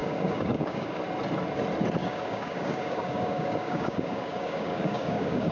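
Golf-cart-style resort buggy riding along a paved path, heard from on board: steady running and road noise with faint irregular rattles.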